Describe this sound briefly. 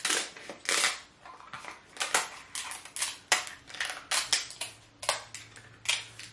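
Scissors snipping and cracking through king crab leg shells.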